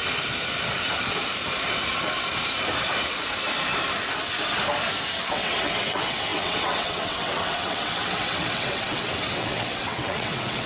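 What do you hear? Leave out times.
Baldwin-built USATC S160 2-8-0 steam locomotive running slowly past with its train. Steam hiss and uneven exhaust beats grow louder as it draws near.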